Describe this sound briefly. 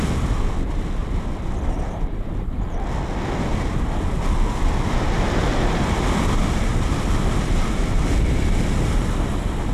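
Wind rushing over the action camera's microphone in paraglider flight: a loud, continuous buffeting that swells and eases in gusts.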